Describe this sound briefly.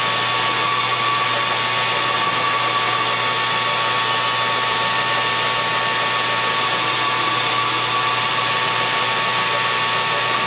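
Metal lathe running steadily while a carbide tool cuts a point on a steel bar, a steady whine with the hiss of the cut.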